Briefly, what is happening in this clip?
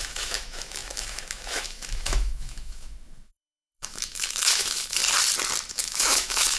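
Foil trading-card packs crinkling as they are handled and stacked, with a few sharp clicks.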